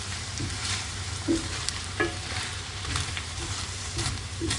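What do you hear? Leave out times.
Udon noodles with prawns and vegetables sizzling in an enamelled cast-iron skillet while being stir-fried and tossed. Scattered clicks and scrapes of the utensils against the pan run throughout, over a steady low hum.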